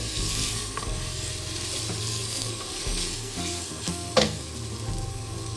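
Onion, ginger-garlic, spring onion and fried chicken pieces sizzling in oil in a stainless steel pot while a wooden spatula stirs and scrapes them around, with small clicks of the spatula throughout. A single sharp knock about three-quarters of the way through.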